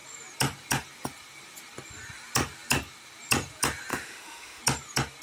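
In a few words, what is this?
hammer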